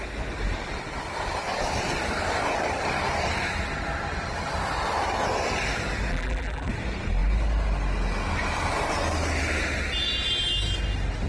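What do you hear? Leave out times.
Road traffic: a steady low rumble of vehicle engines and tyres.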